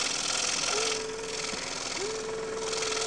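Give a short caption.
Scroll saw cutting through thin wood, the blade giving a steady rasping hiss that swells and eases as the piece is fed. A steady mid-pitched tone comes in with a short upward slide, holds, and breaks off several times.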